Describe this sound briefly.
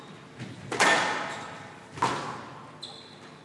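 Squash rally on a glass court.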